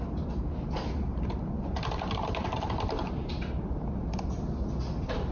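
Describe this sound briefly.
Computer keyboard typing and mouse clicking.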